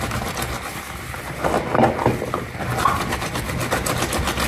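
Soapy wet cloth being scrubbed and squeezed by hand in rubber gloves at a sink: a steady run of soft rubbing and squelching, with a few louder strokes about two and three seconds in.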